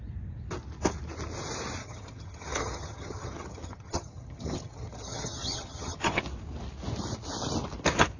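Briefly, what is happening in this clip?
Handling noise from camping gear.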